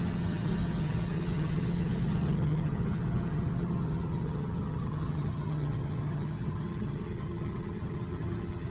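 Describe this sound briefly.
Farmtrac 6050 4WD tractor's diesel engine running steadily while it pulls a rotavator through flooded mud.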